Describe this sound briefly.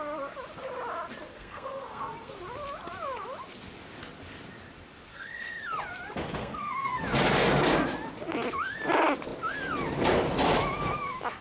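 Newborn mixed-breed puppies squeaking and whimpering in thin, high, wavering cries, sometimes two at once.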